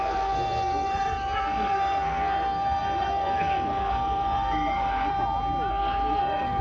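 Television commentator's goal call: one long held "gooool" on a steady high note for about eight seconds, after a short drop in pitch at its start. Crowd and players shouting in celebration underneath.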